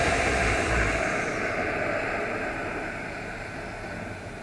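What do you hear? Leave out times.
A long, slow exhale.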